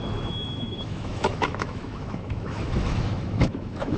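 Wind buffeting the microphone, with the rustle and handling of a life jacket being put on and a few sharp knocks, the loudest near the end.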